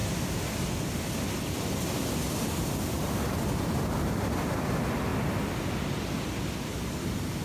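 Ocean surf breaking on a beach: a steady rushing wash of waves that swells a little about three and a half seconds in.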